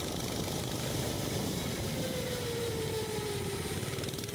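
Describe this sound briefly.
Mini bike's small engine running while riding, its pitch sinking and climbing several times with the throttle.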